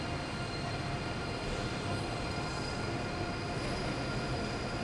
The Squaire, Frankfurt (Main) Flughafen - walking in the hall
Frankfurt airport, the Squaire business area, walking through the hall down to the ICE station
(Sony PCM D50, Primo EM172)
19 July 2019, 16:50